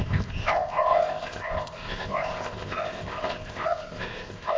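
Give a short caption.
A pack of beagles baying at a wild boar held at bay: many short, overlapping yelping bays that keep on without a break.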